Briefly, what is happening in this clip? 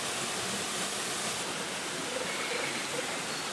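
Waterfall and mountain stream.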